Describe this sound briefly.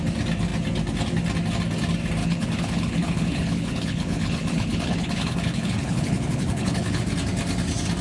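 A classic car's engine running with a steady low drone as the car rolls slowly past, over people talking.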